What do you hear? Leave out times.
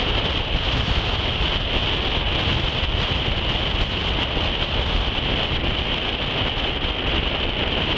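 Steady wind rush and road noise from a car driving along a dirt road, with wind blowing on the microphone and an unbroken hiss that does not let up.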